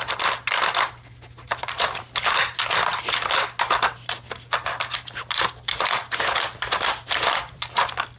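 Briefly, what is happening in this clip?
Plastic puzzle feeder clicking and clattering as a Siberian husky puppy noses and paws its sliding covers and pieces to get at the food.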